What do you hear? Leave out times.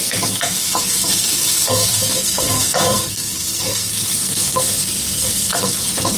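Chicken and onion sautéing in oil in a stainless-steel pot, sizzling steadily while a wooden spatula stirs them, with frequent clicks and scrapes of the spatula against the pot.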